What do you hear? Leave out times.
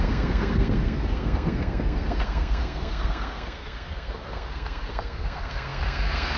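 Chevrolet truck driving slowly through muddy puddles on a dirt trail, heard from inside the cab.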